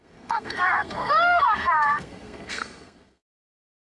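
A high-pitched wordless vocal call whose pitch rises and falls over about two seconds, followed by a short hiss.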